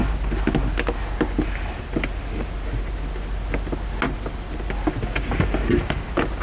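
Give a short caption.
Water running from a small electric bottle-top dispenser pump into a collapsible kettle, growing slowly louder as the kettle fills.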